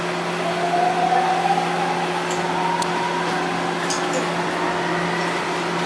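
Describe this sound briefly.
Seoul Metro Line 5 subway car running, heard from inside.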